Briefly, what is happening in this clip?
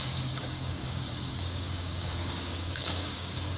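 Flowing river water heard through a submerged camera: a steady hiss, with about six sharp clicks and ticks scattered through it.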